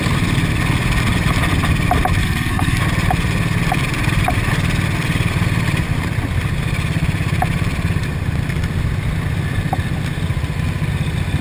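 ATV engine running steadily at low riding speed over rough grassland, with scattered sharp clicks and knocks as the machine rattles over bumps. The engine sound eases a little in the second half as it slows.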